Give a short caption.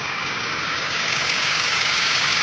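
Truck engines idling in stopped traffic.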